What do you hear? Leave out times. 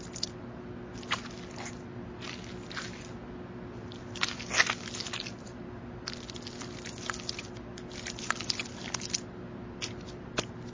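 Hands rubbing face cream into skin close to the microphone, giving scattered soft squishes and crackles. A steady low hum runs beneath them.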